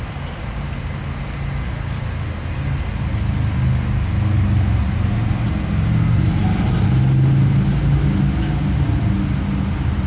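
Motor vehicle traffic: a low engine and road rumble that grows louder to about seven and a half seconds in, then eases off.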